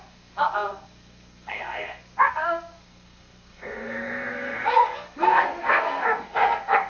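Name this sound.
voices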